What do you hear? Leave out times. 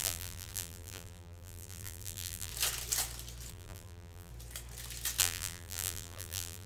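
Plastic shrink wrap being torn and crumpled off sealed trading-card hobby boxes, in short, irregular crinkles and rips over a steady low hum.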